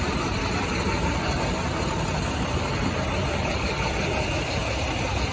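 Steady city street noise, a continuous low rumble of the kind made by road traffic, heard while walking along a sidewalk.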